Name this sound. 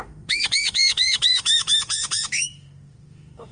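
myna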